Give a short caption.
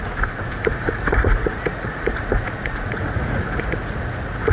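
Mountain bike rattling and clunking over bumps and roots on a dirt woodland trail, with a low rumble of tyres and wind.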